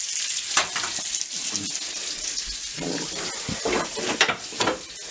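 Steady sizzle of pork loin searing in a hot pan, with a few sharp knocks of cookware being handled about a second in and again near the end.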